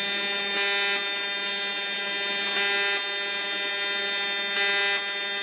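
AC TIG welding arc on aluminium plate: a loud, steady electric buzz.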